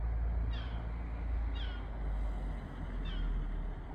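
An animal's short, falling calls, three in a row about a second or so apart, over a steady low rumble.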